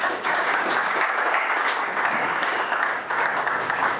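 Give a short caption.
Audience applauding.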